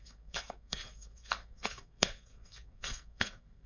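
A deck of tarot or oracle cards being shuffled by hand: a run of short, crisp shuffling strokes, about three or four a second.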